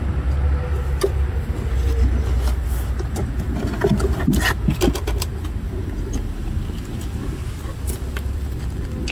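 Light scrapes and taps as a cat steps among cardboard boxes and over gravel, with a short cluster of louder clicks and rustles about halfway through, over a low steady rumble.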